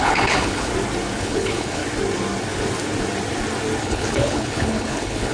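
Jalebi batter spirals deep-frying in hot oil, with a steady sizzle. A loud burst of crackling comes about half a second in, and a couple of sharp clicks follow later as a spatula touches the pan.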